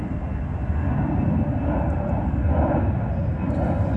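A steady low rumble of outdoor background noise, with no clear individual event.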